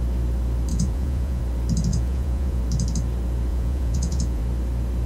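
Computer mouse clicking: a short cluster of two or three quick clicks about once a second, four times, over a steady low electrical hum.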